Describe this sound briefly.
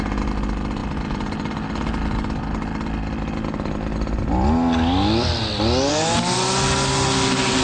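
Petrol brushcutter with a nylon line head.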